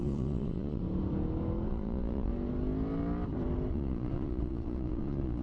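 Aprilia RSV4 1100 Factory's V4 engine through an SC Project SC1-R exhaust, heard from the rider's seat. The note climbs steadily for about three and a half seconds, drops sharply with a shift, then holds a steady, slowly falling note.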